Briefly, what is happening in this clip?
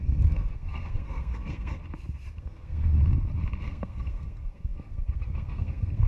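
Wind rumbling on the microphone while a fishing net is hauled by hand over the side of a small boat.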